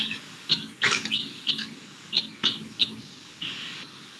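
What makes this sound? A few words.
clicks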